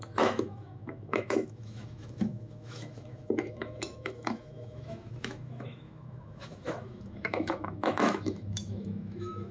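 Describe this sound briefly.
AA batteries being handled and pushed into the plastic battery bay of a radio-control transmitter.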